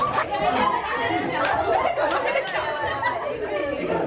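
Many teenage girls' voices chattering at once, talking over one another.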